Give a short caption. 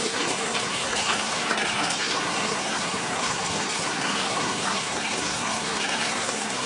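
Reef aquarium water trickling steadily from its circulation and filtration.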